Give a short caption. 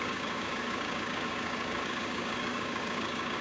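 Farm tractor engine idling steadily.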